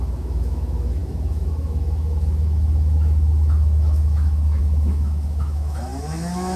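Low rumble of semi trucks passing on a highway, swelling to its loudest about two and a half to three and a half seconds in. About five and a half seconds in, a pitched motor tone rises and then holds steady.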